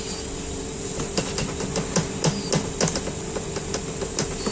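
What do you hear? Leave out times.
A hand patting and pressing barley dough rounds on a metal baking tray.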